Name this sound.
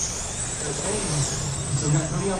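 RC car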